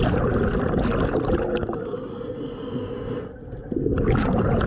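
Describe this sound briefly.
A scuba diver breathing through a regulator, heard close to the camera.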